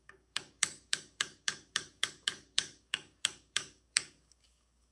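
Hammer tapping a plastic punch in a quick, even series of about fifteen sharp strikes, roughly three a second, stopping a little after four seconds in. The punch is drifting a pistol's factory front sight sideways out of its dovetail in the slide.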